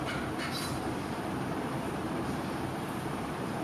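Steady low rumble of background room noise with a faint hiss, and two brief soft hissy sounds within the first second.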